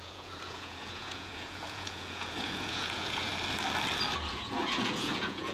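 Old pickup truck's engine running as it pulls in, a steady low hum that grows louder and eases off slightly near the end.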